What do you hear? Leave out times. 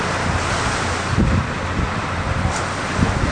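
Steady wind and small waves washing on a sand shore.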